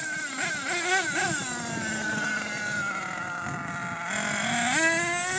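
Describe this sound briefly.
Small two-stroke engine of a radio-controlled nitro/gas truck revving up and down as it drives.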